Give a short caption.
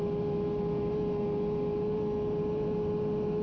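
Kawasaki Ninja ZX-10R's inline-four engine held flat out at a steady high pitch.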